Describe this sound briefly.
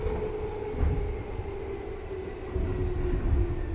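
Seibu 2000 series field-chopper electric train running and slowing, heard inside the car over the line breaker. Its motor tones fall slowly and steadily in pitch over wheel and track rumble.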